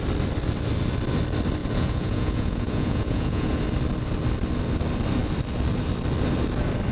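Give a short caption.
KTM RC 390's single-cylinder engine running at a steady cruising speed, its note holding level without revs rising or falling, under a heavy rush of wind on the microphone.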